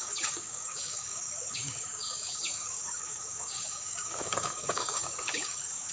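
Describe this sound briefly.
Steady insect chorus.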